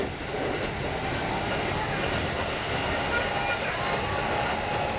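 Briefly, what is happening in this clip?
Keikyu 1500 series commuter train heard from inside a passenger car while running between stations: a loud, steady rumble of wheels on rail, with a faint steady whine from the Mitsubishi IGBT-VVVF inverter drive.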